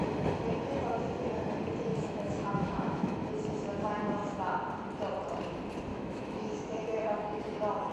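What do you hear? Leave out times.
JR 381 series electric limited express pulling out of the station: a motor tone rises in pitch as it accelerates.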